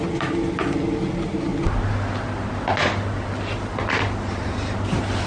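A few light clicks and taps from handling the plastic hair-dye bottles and brush applicator, over a steady low hum that shifts lower about one and a half seconds in.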